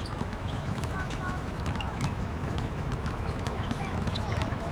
Erchong Floodway, New Taipei City - Play basketball
kids, basketball, Traffic Noise, Rode NT4+Zoom H4n
New Taipei City, Taiwan, 12 February 2012